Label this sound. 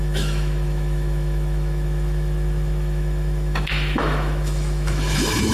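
snooker balls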